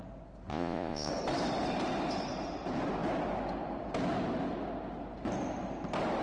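Padel rally: the ball is struck by solid paddles and bounces off the court floor and walls. There are about seven sharp knocks, roughly a second apart.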